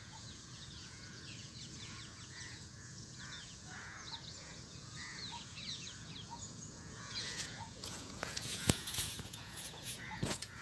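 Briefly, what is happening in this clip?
Birds calling in the background, many short chirps.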